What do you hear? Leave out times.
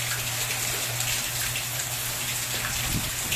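Heavy rain falling steadily, spattering on the ground and walls.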